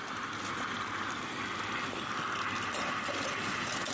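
Tap water rushing steadily through a water-jet aspirator into the sink, pulling a vacuum on the filtration flask. A few faint crinkles from the aluminium foil being wrapped come in the second half.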